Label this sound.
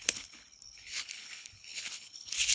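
insects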